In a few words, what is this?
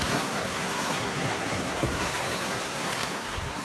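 surf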